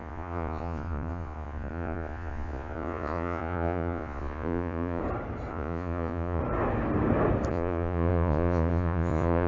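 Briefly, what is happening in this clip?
Large helicopters' turbines and rotors growing steadily louder as the aircraft come in and settle on the grass.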